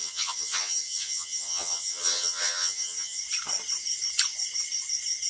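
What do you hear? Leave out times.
Close-miked eating sounds from hand-eating curry and rice: wet chewing, lip smacks and small clicks, with a couple of brief hums. A steady high-pitched chorus of crickets chirps throughout.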